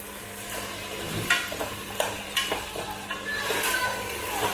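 Metal spoon stirring browned oxtail in a pressure-cooker pot on the stove: the spoon scrapes through the meat and clinks against the pot's side several times, over a light sizzle.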